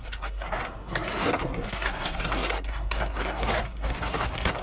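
Inside the cab of a 1992 Daihatsu Hijet Climber 660cc mini-truck rolling along a rough dirt track: a steady low engine and road rumble under a dense, uneven crunching and rattling as the tyres go over stones and the cab shakes over bumps.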